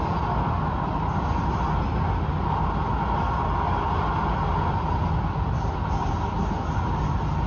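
Steady running noise inside an MBTA Green Line light-rail car in motion between stations: a deep rumble of wheels on rail under a steady mid-pitched hum.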